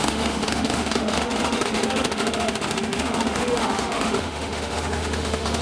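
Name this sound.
car engine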